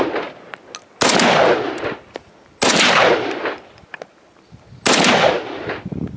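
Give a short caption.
AK-pattern rifle firing single shots.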